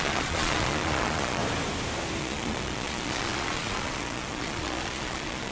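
Stormy sea: a loud, steady rush of heavy waves and wind, with a few faint held tones underneath, cutting off suddenly at the end.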